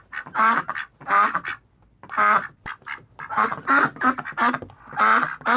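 Duck quacking: a run of about fifteen short, raspy quacks in irregular groups, starting a moment in.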